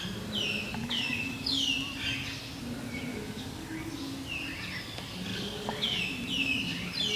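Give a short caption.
Small birds chirping: many short, repeated falling chirps.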